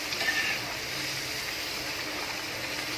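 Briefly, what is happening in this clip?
Kajjikayalu (stuffed maida-dough pastries) deep-frying in hot oil: a steady sizzle and bubbling that gradually gets louder.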